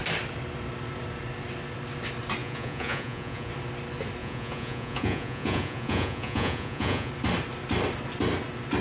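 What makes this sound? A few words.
hammer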